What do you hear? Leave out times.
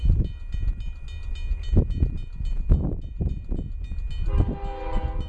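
A grade-crossing mechanical bell (Safetran) rings steadily while a distant approaching freight locomotive sounds two long blasts of its K5HL air horn.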